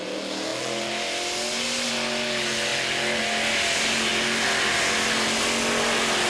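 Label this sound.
pulling tractor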